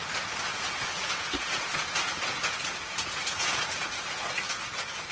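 Heavy rain falling on a shed roof, heard from inside: a steady hiss thick with many separate drop hits.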